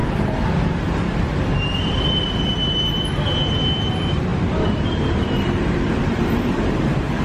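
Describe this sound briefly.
Steady street traffic noise, a continuous rumble of passing vehicles.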